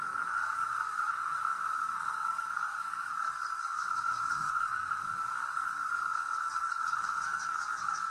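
Chorus of 17-year periodical cicadas (Brood II): a steady, high droning hum from many calling males. Twice a short, fast run of high ticks, about eight a second, sounds over it: once about three and a half seconds in and again for about two seconds past the middle.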